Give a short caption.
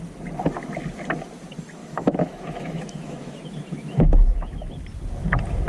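Kayak paddling on calm water: irregular paddle strokes splashing and dripping, with a few louder low thumps.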